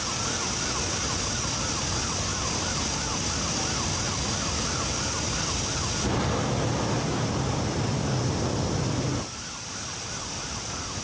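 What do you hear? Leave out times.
The AfterShock jet fire truck's jet engines running with a steady high whine.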